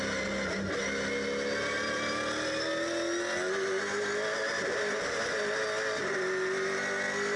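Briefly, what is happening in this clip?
Super3 race car's V8 engine heard from inside the cabin at racing speed. Its pitch climbs under acceleration and drops back at gearchanges and braking, several times over.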